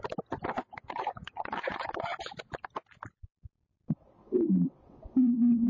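Plastic soda bottle crackling and crunching under a car tyre, with a hissing spray as the cola bursts out about one and a half seconds in. After a short break come two loud short squealing tones, the first falling in pitch, the second held steady.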